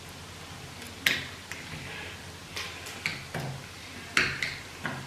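Pliers working the copper conductor ends in a switch back box: a series of about seven short, sharp clicks at uneven intervals.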